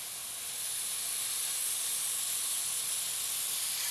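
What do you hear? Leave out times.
Pork, broccoli and peanuts sizzling in a hot wok over a high gas flame as olive oil is poured in.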